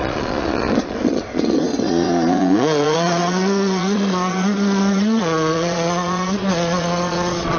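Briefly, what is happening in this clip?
Yamaha YZ dirt bike engine pulling hard through the gears: its pitch climbs and drops back several times as the rider shifts up.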